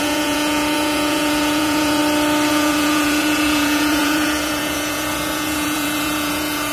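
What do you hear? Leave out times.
Hydraulic power unit of a vertical used-clothing baler running with a steady machine hum.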